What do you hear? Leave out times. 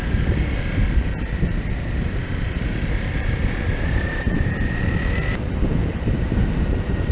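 Honda CRF250L trail bike's single-cylinder engine running on the move, its note rising and falling with the throttle, under heavy wind buffeting on the microphone.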